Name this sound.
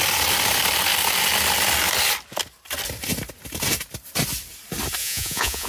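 chainsaw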